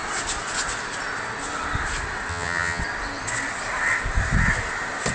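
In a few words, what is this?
bird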